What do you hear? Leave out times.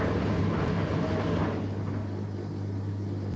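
Indesit IDC8T3 condenser tumble dryer running: a steady motor hum with the rush of the drum and fan, and occasional light ticks.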